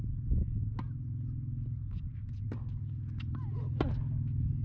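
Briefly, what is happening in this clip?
Tennis rally on a hard court.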